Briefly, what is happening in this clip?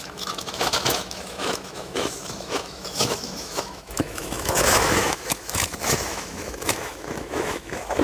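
Close-up crunching of packed white snow ice being bitten and chewed.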